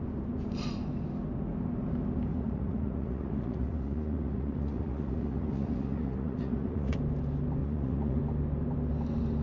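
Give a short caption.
Steady in-cab drone of a pickup cruising at highway speed: its 3.0 L Duramax inline-six turbo diesel running with raised RPMs during an active DPF regeneration, under road and tyre noise.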